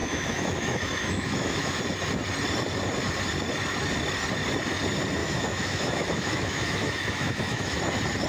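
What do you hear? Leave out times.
A motorcycle riding at speed, heard from the rider's seat: a steady rush of wind on the microphone and road noise, with the engine's drone and a thin steady high whine over it.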